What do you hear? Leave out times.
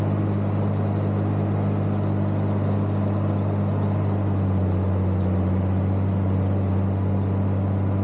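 Valtra 8400 tractor's diesel engine running steadily under load, heard close to its exhaust stack, working a precision forage chopper in the field.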